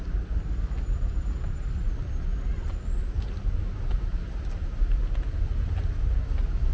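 Steady low rumble of outdoor background noise, with a faint, thin, high whistle between about one and three seconds in.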